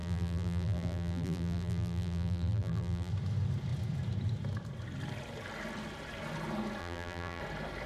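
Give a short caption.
Designed soundtrack effect of rushing, gushing water with a deep rumble.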